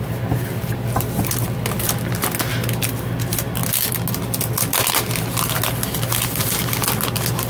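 Clear cellophane packaging crinkling and rustling as paper cards are handled and slid in and out of it, in irregular bursts with the loudest rustles a little after the middle.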